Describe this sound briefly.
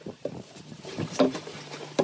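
A pneumatic nail gun firing a string of sharp shots into wood.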